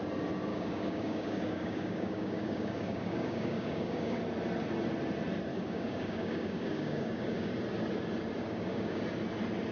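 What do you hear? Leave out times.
Steady drone of engines running.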